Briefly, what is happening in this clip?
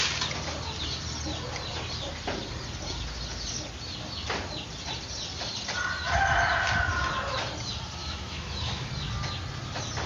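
Small animals rustling through grass, with scattered clicks throughout.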